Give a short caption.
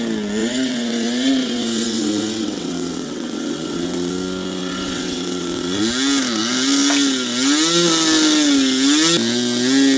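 Rossi .53 two-stroke glow engine on an RC model plane running on the ground.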